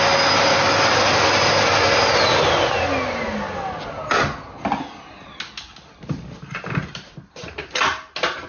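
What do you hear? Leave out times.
Bosch BGS21X320 bagless cylinder vacuum cleaner running steadily.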